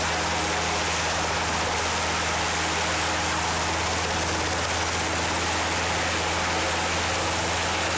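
Mosquito XE kitset microlight helicopter flying overhead: the steady drone of its engine and rotors, holding an even pitch throughout.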